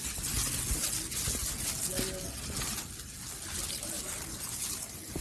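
Plastic-gloved hands rustling and crinkling as they stir and toss a dry flour coating mix in a steel bowl.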